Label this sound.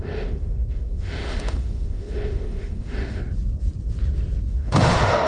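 footsteps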